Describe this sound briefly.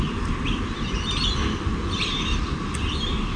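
Small birds chirping in short, scattered calls over a low steady rumble of background noise.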